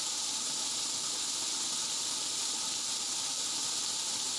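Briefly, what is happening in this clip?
Fast-flowing creek water cascading down a narrow rock chute: a steady, loud rush with a bright hiss, unbroken throughout.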